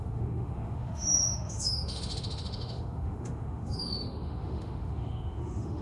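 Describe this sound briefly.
Backyard birds chirping and calling: many short chirps and whistles throughout.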